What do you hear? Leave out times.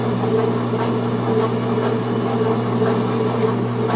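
Vertical bandsaw running steadily with a constant motor hum, its blade cutting a curve through a sheet of HDPE plastic, the higher cutting noise coming and going as the sheet is fed.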